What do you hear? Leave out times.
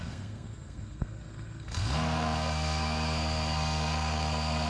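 Small two-stroke engine of a long-shafted handheld power tool idling.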